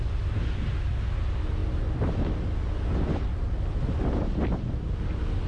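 Strong wind buffeting the microphone on the open deck of a moving ferry, over the rush of water breaking along the hull. A faint steady hum sits underneath.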